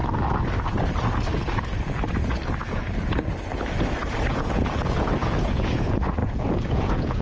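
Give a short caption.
Wind buffeting a GoPro's microphone while riding a mountain bike down a trail: a steady, loud rush with no letup.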